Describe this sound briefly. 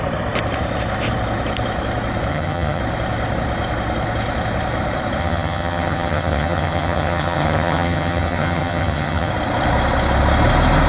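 Diesel engine of a 2015 Freightliner Coronado semi tractor running low as the truck starts off.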